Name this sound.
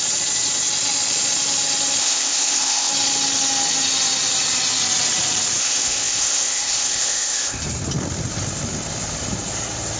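circular saw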